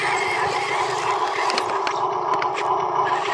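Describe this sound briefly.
Electric motor and gearbox of a Huina RC dump truck whining steadily as it drives loaded over dirt, with a few sharp clicks scattered through.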